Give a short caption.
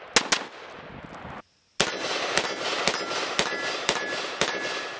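AR-15 rifles in 5.56/.223 fired from the shoulder in fast semi-automatic strings, with a slower run of single shots in between, the strings broken off abruptly at cuts. The first strings come from a carbine-length gas system carbine.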